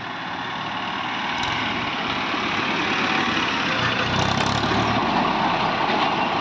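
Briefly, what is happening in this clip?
Road traffic passing close by: a mix of vehicle engines and tyres, including a motorcycle.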